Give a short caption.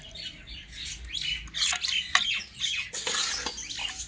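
Birds chirping throughout, with a few sharp clinks of a steel ladle against steel bowls as curry is served.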